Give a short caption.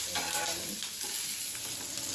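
Diced capsicum, onion, garlic and ginger sizzling in hot oil in a frying pan, stirred and scraped with a metal spatula that clinks against the pan many times.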